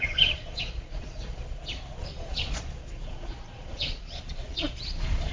Shueilin Township, Yunlin - Small village
Crowing sounds, Birds singing, My hometown, Rode NT4+Zoom H4n
雲林縣(Yunlin County), 中華民國, 14 January 2012, 07:23